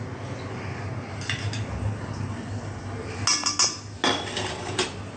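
A steel spoon clinking against a small steel bowl and a stainless-steel kadai as oil is spooned into the pan. There are a few light taps, then a quick run of sharp clinks about three and a half seconds in and one more near the end.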